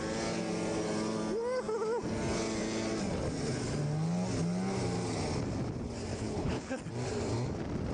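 Yamaha Enticer snowmobile's two-stroke engine revving as the sled is ridden, its pitch holding high at first, then dropping and rising again in several throttle swells.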